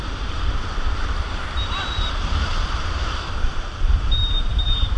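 Wind buffeting the microphone in a heavy low rumble over the steady rush of river water.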